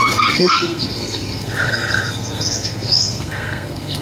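Caged sunbirds chirping: short, high calls and a few quick rising notes, busiest in the first second.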